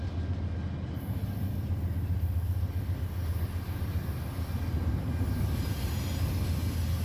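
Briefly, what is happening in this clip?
Freight train passing.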